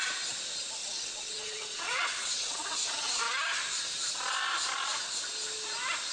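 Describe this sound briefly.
Wild birds calling in woodland.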